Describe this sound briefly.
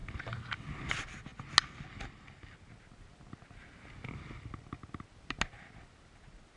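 Close-up rustling, with many irregular clicks and knocks, as an angler's hands and jacket brush through riverside reeds while handling and unhooking a landed trout.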